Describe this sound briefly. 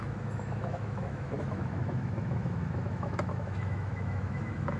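A steady low mechanical hum, like an engine or machine running, with a few faint light clicks.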